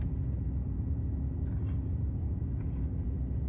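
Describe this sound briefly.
Airbus A350-900's Rolls-Royce Trent XWB engines at takeoff power, heard from inside the cabin during the takeoff roll: a loud, steady, deep rumble of engines and wheels on the runway as the jet accelerates.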